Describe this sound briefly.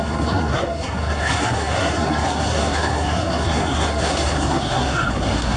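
Komatsu D65P crawler bulldozer's diesel engine running under load as it pushes earth and rock, its note shifting a few times, with short metallic squeals and clatter from its steel tracks.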